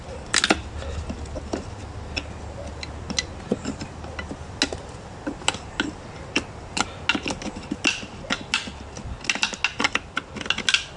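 Dry oak cracking and snapping in short, sharp clicks as a small bushcraft knife blade is levered sideways to pry flakes off the wood. The clicks come irregularly, with a louder group about half a second in and a faster run near the end.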